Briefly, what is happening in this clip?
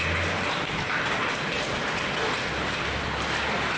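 Hail and heavy rain pelting paved ground: a steady, dense hiss of splashing water with many small hard ticks of hailstones striking the paving.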